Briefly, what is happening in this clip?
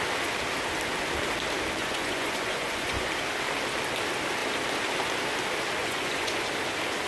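Steady rain falling, an even patter with the odd sharper drop standing out.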